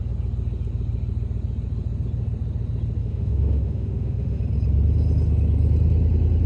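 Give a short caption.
Wind buffeting the microphone.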